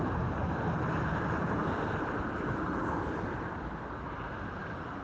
Sound effects > Vehicles
cars passing by near
Multiple cars driving nearby on a busy wet highway road. Recorded in an urban setting in a near-zero temperature, using the default device microphone of a Samsung Galaxy S20+.
car, cars, road, traffic